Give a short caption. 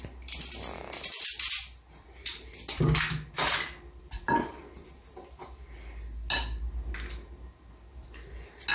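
Metal kitchen tongs clinking and scraping against a baking tray and a ceramic plate as roasted chicken drumsticks are lifted out and set down. The clatter comes in irregular bursts, with a few louder clanks.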